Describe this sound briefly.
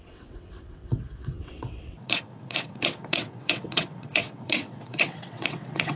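Santoku knife chopping onion on a bamboo cutting board.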